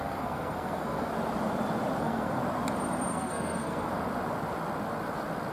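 DE10 diesel-hydraulic locomotive's V12 diesel engine running as it moves slowly through the yard: a steady low rumble. A sharp click comes about two and a half seconds in, followed by a thin high whine for about a second.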